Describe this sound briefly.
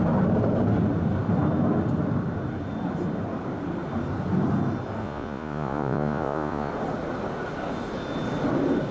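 JF-17 Thunder fighter's single Klimov RD-93 turbofan heard from the ground as the jet flies a display overhead: a continuous low jet roar that swells and fades as the aircraft manoeuvres.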